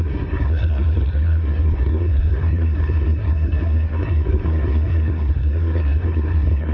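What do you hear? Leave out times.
Loud, steady wind rush and rumble on a bicycle-stem-mounted camera's microphone during a high-speed road-bike descent.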